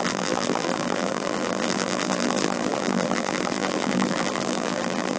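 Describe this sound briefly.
Paper blending stump rubbing graphite shading into drawing paper: faint, quick scratchy strokes in a few short spells.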